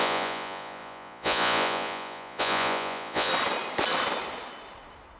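Five shots from a Commander-size 1911 pistol, fired at an uneven pace over about four seconds. Each shot trails off in a long echo.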